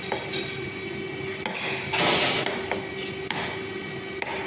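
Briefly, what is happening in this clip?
Irregular knocks and clatter of kitchen utensils during food preparation, with a few louder scraping bursts, over a steady machine hum.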